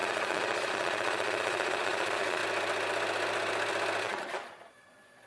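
Usha Janome Allure electric sewing machine running steadily at speed, sewing a dense narrow zigzag (satin) stitch. It stops abruptly about four and a half seconds in.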